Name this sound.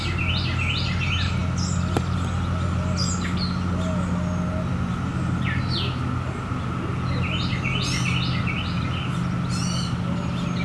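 bird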